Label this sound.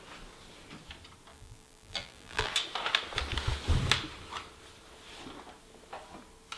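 laptop handling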